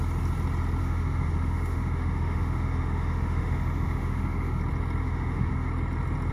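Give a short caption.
Heavy earthmoving machine's diesel engine running steadily.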